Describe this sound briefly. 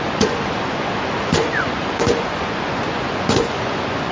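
Nunchaku drumming on plastic buckets.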